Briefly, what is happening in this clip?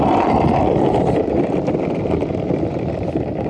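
Longboard wheels rolling over rough asphalt.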